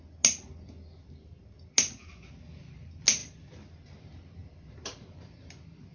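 Small diagonal side cutters snipping through the insulated output wires of a computer power supply: three sharp snips about a second and a half apart, then two fainter clicks near the end.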